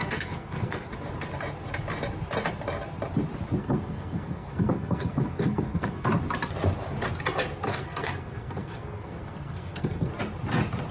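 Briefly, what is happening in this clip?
Wooden rails and black boards of a hina doll display stand being handled and fitted together: irregular light knocks and clicks of wood against wood and the tabletop.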